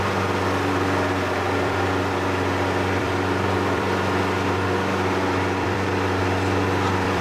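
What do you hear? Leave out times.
Vehicle engine running steadily under way, heard from inside the cab as an even drone over road noise.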